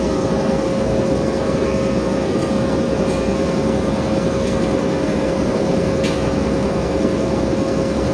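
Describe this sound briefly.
Steady mechanical hum with a constant mid-pitched tone over an even rush of noise. It holds unchanged throughout, with a few faint ticks.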